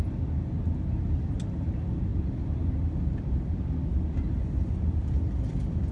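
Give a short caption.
Cabin noise of an Airbus A350-941 taxiing: a steady low rumble from its Rolls-Royce Trent XWB engines at taxi power and the wheels rolling on the taxiway, with a couple of faint clicks.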